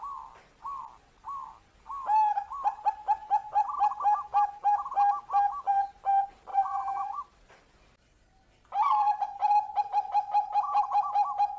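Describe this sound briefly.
Bangkok zebra doves (perkutut) cooing in long, rapid runs of short repeated 'kok' notes. Several phrases are separated by brief pauses, and at times two pitches overlap.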